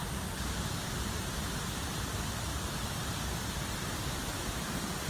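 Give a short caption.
Athabasca Falls, a large waterfall of whitewater pouring over rock ledges into a gorge, giving a steady, even rushing roar.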